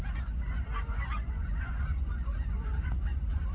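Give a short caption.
A flock of Canada geese honking continuously as they fly over and come in to land, over a steady low rumble.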